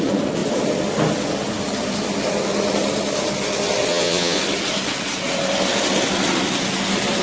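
HO-gauge model train running through a tunnel and out along the track: a steady hum with a rolling rumble from the wheels on the rails, and one short click about a second in.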